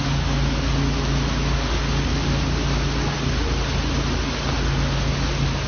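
Boat engine running steadily at towing speed, a constant low hum, under the even rush of churning wake water and wind.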